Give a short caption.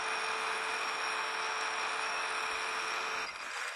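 Small metal lathe turning down metal stock: a steady hiss of cutting with a steady motor whine.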